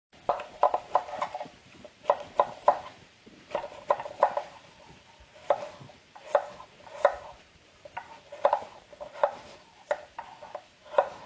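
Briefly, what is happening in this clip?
Kitchen knife dicing crisp Fuji apples on a wooden cutting board.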